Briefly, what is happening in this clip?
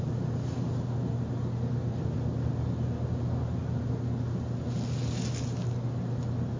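Steady low hum of a running machine or motor.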